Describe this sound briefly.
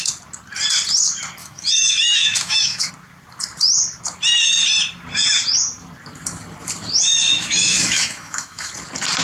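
Small birds chirping, faint.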